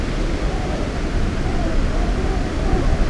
path of seasons, information sign, piramida - howling wind
Maribor, Slovenia